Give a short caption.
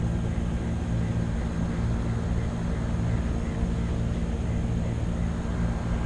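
Steady low mechanical hum with several held low tones under an even wash of noise, unchanging throughout.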